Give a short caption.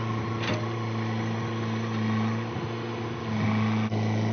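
Diesel engine of a JCB backhoe loader running steadily while it digs and loads earth.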